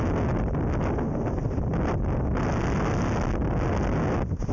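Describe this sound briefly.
Loud wind rushing over a camera's microphone during wingsuit freefall flight, a dense steady rush with uneven buffeting that swells and dips.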